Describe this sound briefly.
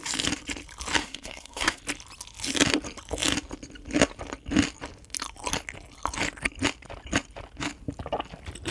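Close-up chewing and crunching of fresh green onion kimchi: many quick, crisp crunches, with short pauses between mouthfuls.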